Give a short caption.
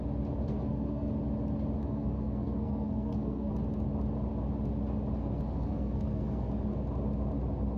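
Heuliez GX127 city bus's diesel engine running with road and tyre noise while the bus cruises at steady speed: a constant engine drone with a few faint clicks.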